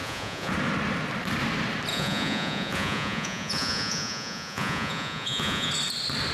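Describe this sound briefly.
Basketball game on a hardwood gym floor: the ball bouncing and thudding.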